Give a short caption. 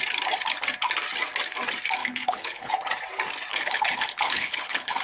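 A spoon stirring sugar into milk in a metal pot, scraping and clinking quickly and continuously against the bottom and sides to dissolve the sugar.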